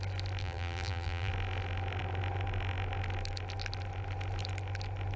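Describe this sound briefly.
Yamaha SR400's air-cooled single-cylinder engine running steadily while the motorcycle rides along a wet road, heard with a hiss of wind and tyre spray and scattered sharp clicks.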